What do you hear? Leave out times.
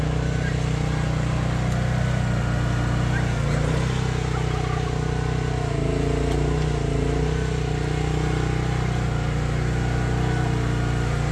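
Mini excavator's Briggs & Stratton 13.5 hp petrol engine running steadily under load while it digs, with a fainter whine that rises and falls as the boom and bucket move.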